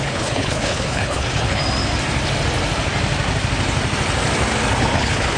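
Busy street-market ambience: a steady low rumble of passing vehicle traffic under a background murmur of voices.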